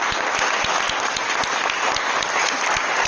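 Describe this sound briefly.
A congregation applauding.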